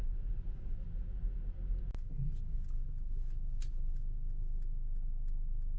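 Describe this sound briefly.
Car cabin rumble while driving on wet roads, loud and steady.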